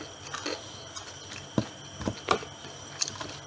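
Crispy fried chicken being torn apart by hand, the crust crackling in a few short, sharp snaps, over the steady low hum of an electric fan.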